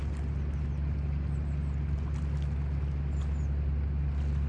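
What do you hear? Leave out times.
Steady low motor drone, like an engine running unseen, with faint short high bird chirps now and then.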